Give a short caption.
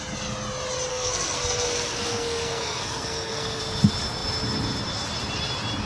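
80 mm electric ducted fan of a Freewing Mirage 2000 model jet whining at high throttle.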